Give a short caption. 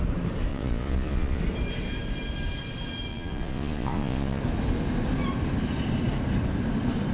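Trams running along street track: a steady rumble of wheels and running gear.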